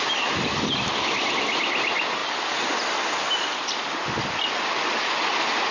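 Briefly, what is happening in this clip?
Small waves washing on a sandy beach, with wind gusting on the microphone.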